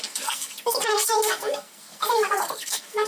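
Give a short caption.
A steel ladle stirring thick curry in a steel kadhai, with light clinks and scrapes against the pan, under a person's voice talking.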